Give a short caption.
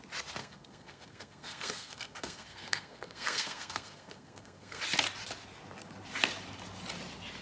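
Pages of a small paperback guidebook being thumbed and flipped by hand: faint paper flicks and rustles at an irregular pace, with a few louder flicks.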